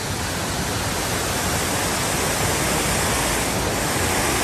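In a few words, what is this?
waterfall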